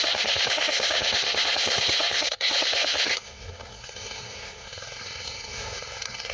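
Specna Arms EDGE SA-E06 airsoft electric gun firing full-auto: a long rapid rattle, a split-second break, then a short second burst that stops about three seconds in. After that come fainter sounds of moving through forest undergrowth.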